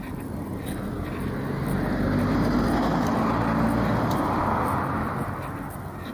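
A motor vehicle passing by: its engine noise grows louder to a peak about three seconds in, then fades away.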